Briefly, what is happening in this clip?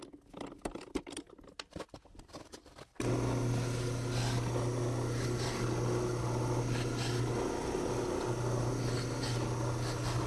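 Drill press motor running with a steady hum while drilling holes in plywood, with a few sharp clicks.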